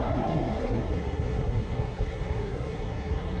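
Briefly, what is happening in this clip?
Wind rushing and buffeting over the camera microphone in the airflow of a paraglider in flight. Wavering tones rise and fall through it now and then.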